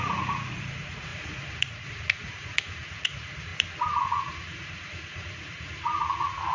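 Zebra dove (perkutut) cooing in three short rolling coo phrases, the last near the end the longest. Five sharp ticks come about half a second apart between the first two phrases.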